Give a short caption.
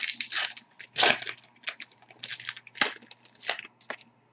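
The foil wrapper of a Fleer Retro hockey card pack being torn open and crinkled by hand.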